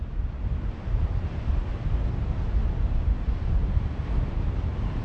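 Sea waves washing against a rocky shore, with wind buffeting the microphone as a steady low rumble.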